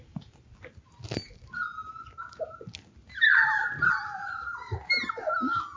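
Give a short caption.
Five-week-old German Shorthaired Pointer puppy whining.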